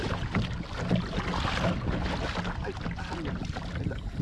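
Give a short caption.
Double-bladed kayak paddle dipping and splashing through sea water as the kayak moves along, with wind buffeting the microphone.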